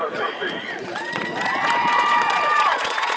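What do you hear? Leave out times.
Crowd in the stadium stands cheering and clapping.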